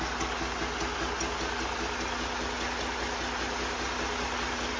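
Detroit Diesel DD15 14.8-litre inline-six diesel engine running at a steady idle, throttle closed.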